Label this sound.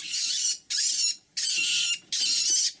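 mink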